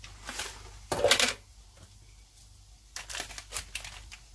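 A spoon scraping and tapping as yogurt is spooned onto raw chicken in a glass bowl: one louder scrape about a second in, then a quick run of small clicks near the end.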